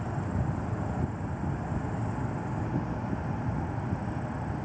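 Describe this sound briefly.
Steady low rumble of a small cargo ship's diesel engine as the ship creeps slowly into a canal lock.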